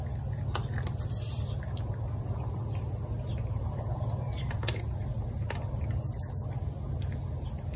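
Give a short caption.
A cat crunching dry kibble from a bowl, with a few sharp clicks of chewing scattered through. Under it runs a steady low engine-like hum, the loudest sound.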